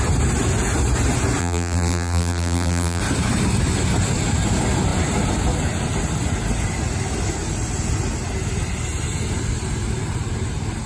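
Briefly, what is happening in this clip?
Small steam tank locomotive standing with steam hissing steadily.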